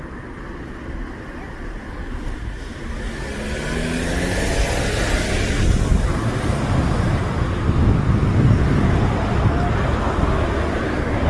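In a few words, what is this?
vehicle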